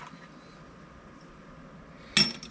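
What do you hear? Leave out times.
Small metal parts of a K24 turbocharger clinking and tapping as they are fitted by hand onto the center housing, in a few quick clusters.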